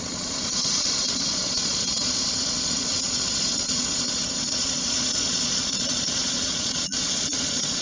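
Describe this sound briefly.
Handheld laser welder welding 2 mm steel.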